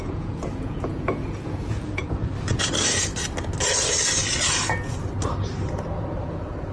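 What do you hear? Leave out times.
A plastic spatula scraping and stirring a bitter gourd leaf, potato and shrimp stir-fry around a frying pan, with light clicks against the pan.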